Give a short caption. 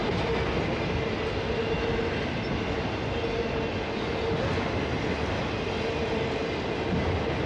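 Enclosed autorack freight cars rolling past on jointed track: a steady, loud noise of steel wheels on rail.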